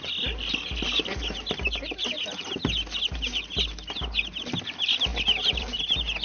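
A brood of young incubator-hatched chicks peeping all together, a dense stream of many short, high chirps overlapping without a break.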